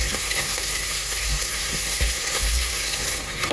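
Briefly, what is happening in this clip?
Food sizzling in a frying pan.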